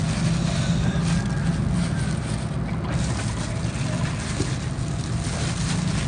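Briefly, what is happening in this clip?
A thin plastic food-handling glove crinkling and fresh lettuce leaves rustling as a lettuce wrap is folded by hand: a steady rustle with many small crackles.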